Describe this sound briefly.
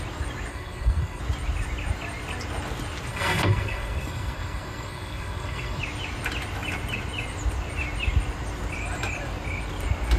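Hands working against a wooden front door: a few soft knocks.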